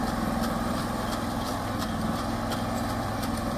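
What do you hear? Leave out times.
Farm machine engine running steadily.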